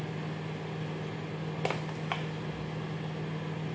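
A steady low mechanical hum, with two light clinks of a metal spoon against a wine glass about two seconds in, as fruit filling is spooned in.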